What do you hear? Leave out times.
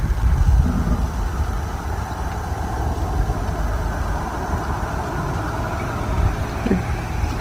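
Outdoor riverbank ambience: low wind rumble on the microphone under a steady, even hiss.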